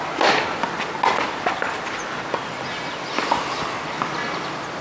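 A tennis ball struck hard by a racket, a sharp pock, then a second strike about a second later and a few lighter knocks of the ball. Footsteps on the clay court follow.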